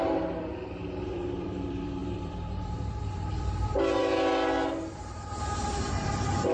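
A CN diesel freight locomotive's air horn as the train approaches and passes: a held blast that ends about half a second in, a short loud blast about two-thirds of the way through, and another blast starting near the end. Under it runs the low rumble of the locomotives and wheels on the rails, growing as the train draws level.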